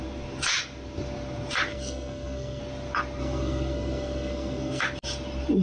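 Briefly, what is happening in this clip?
Kitchen knife chopping vegetables (carrot, brinjal, green beans) on a plastic cutting board.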